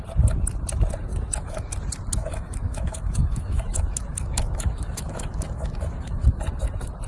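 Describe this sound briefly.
Baby goat sucking at a bottle nipple.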